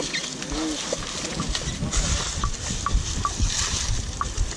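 Asian elephant feeding close by: chewing food and sweeping up grass with its trunk, heard as irregular soft rustles and low thuds.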